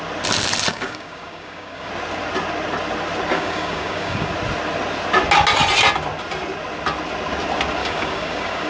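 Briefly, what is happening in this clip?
Stick (arc) welding.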